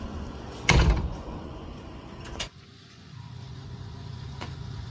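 A JCB Eco Excellence backhoe loader's diesel engine running at a steady idle. The cab door slams loudly about half a second in, and a sharp click follows a couple of seconds later.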